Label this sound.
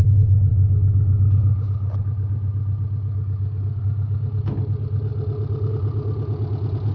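car engine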